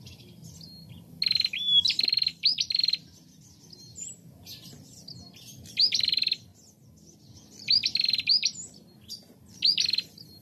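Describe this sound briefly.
Female prenjak (prinia) calling.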